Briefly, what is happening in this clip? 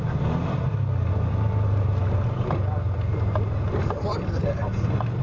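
Off-road vehicle engine running as it drives a rough dirt trail, its pitch rising and falling with the throttle, with scattered knocks from the ride.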